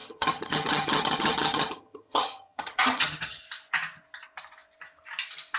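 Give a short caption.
Chopped onion pieces tipped off a plastic board into a steel pot.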